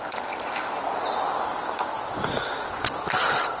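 Small BFS baitcasting reel working: the spool whirs in short, high-pitched spells that slide in pitch, between several sharp clicks of the reel's mechanism. The loudest click comes a little after three seconds in.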